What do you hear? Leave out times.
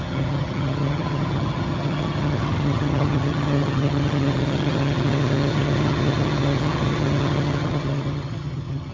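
Steady engine hum from the restoration company's service van, which has hoses run out.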